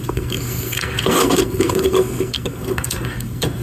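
Plastic parts of a Mastermind Creations R-11 Seraphicus Prominon transforming figure clicking and rattling as it is handled, with a scattering of small clicks while its arms are worked free from behind a panel. A faint low hum runs underneath.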